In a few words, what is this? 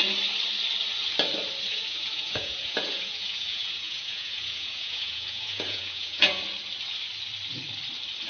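frying onions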